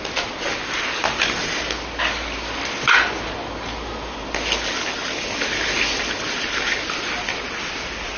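Garden sprinkler spray hissing and pattering like rain, while a dog snaps at the water jets with several sharp clicks. One short, loud dog bark about two and a half seconds in.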